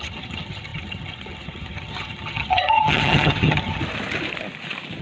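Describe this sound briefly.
Domestic pigeons pecking mixed dry grain from a hand: a steady crackling patter of many beaks striking the kernels.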